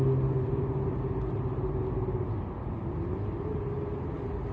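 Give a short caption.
A motor vehicle running with a steady low engine hum.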